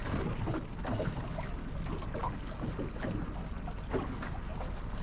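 Boat motor idling steadily in the background, with water lapping and slapping against the hull. A brief low thump near the end.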